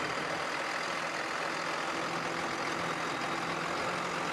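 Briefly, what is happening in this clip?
The engine of a 1999 Ford F-Series mechanics truck idling steadily, heard up close with the hood open, its cooling fan and belts turning.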